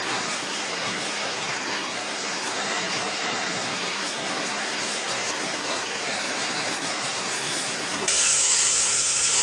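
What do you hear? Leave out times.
Tornado-force wind as a steady, loud rushing noise, with gusts buffeting the phone's microphone.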